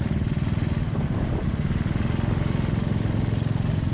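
Motorcycle taxi's engine running steadily under way, heard up close from the pillion seat.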